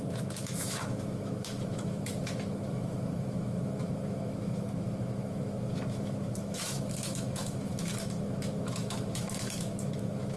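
Box and plastic tray of Kokumaro curry roux being opened by hand: crackling and clicking packaging about half a second in, and again in a longer run of clicks from about six and a half to nine and a half seconds in, over a steady low hum.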